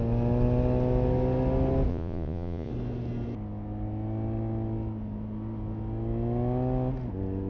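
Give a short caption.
BMW R nineT's 1170 cc air/oil-cooled boxer twin under way, accelerating again and again. Its note climbs in about eight rising sweeps and drops back sharply between them.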